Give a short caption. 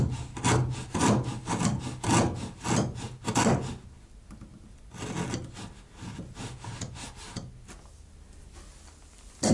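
Router plane shaving a mortise wall.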